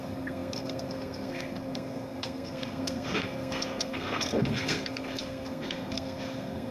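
Irregular clicking of the front-panel navigation buttons on a StorageTek SL48 tape library as they are pressed, thickest in the middle, with a dull thump near the loudest point. A steady low hum of the running library sits underneath.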